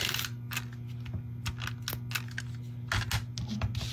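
Paper-crafting handling sounds: a short papery rasp at the start, then light clicks and taps as cardstock strips are handled and pressed down onto the tape-runner adhesive, with two sharper clicks a little after three seconds in.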